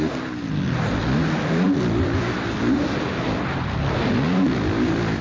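Yamaha YFZ450R quad's single-cylinder four-stroke engine, heard on board, revving hard and easing off again and again as the throttle is worked. The pitch climbs and drops several times.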